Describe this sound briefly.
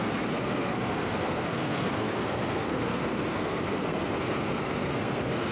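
Ocean surf breaking against a rocky shore, heard as a steady, even rush of noise with no single wave standing out.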